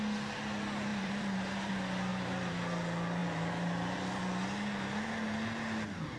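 Super stock pulling tractor's turbocharged diesel engine running at full power, dragging the sled. Its pitch sags a little midway and climbs again, then drops away sharply about six seconds in as the engine winds down.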